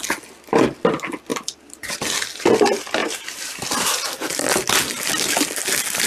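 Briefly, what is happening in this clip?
Trading card pack wrappers being torn open and crinkled by hand, in repeated bouts of crackling and ripping with small clicks and taps between them.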